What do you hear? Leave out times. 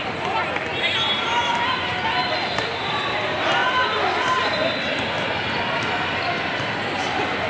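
Basketball game in a large hall: a ball bouncing on the court as it is dribbled, over a steady chatter of many voices from players and spectators.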